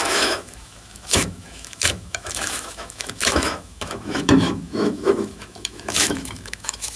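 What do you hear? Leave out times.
Hands kneading, poking and stretching a large mass of glossy slime mixed with foam beads.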